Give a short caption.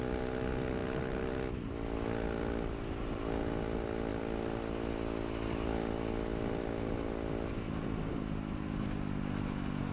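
Yamaha WR155R's single-cylinder engine running under way with a rush of wind noise, its pitch stepping with the gear changes.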